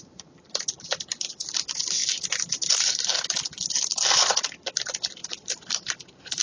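Fiber One bar wrapper crinkling and tearing as it is opened by hand: a run of short, irregular crackles, loudest about four seconds in.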